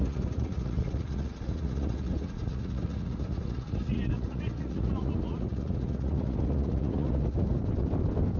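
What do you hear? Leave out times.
Strong wind buffeting the microphone, a loud, steady low rumble, while the wind-turbine-driven tricycle rolls along on asphalt.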